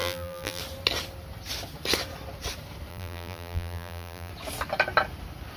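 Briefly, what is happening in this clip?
Wooden spatula scraping and tapping granulated sugar across a dry iron wok, a handful of light scrapes and knocks.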